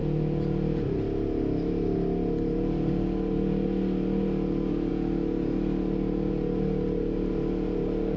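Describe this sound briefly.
Polaris RZR side-by-side engine running at low, varying revs while crawling over rocks.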